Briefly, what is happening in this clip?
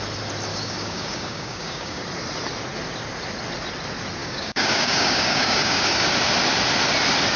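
Steady rush of river water flowing over stones.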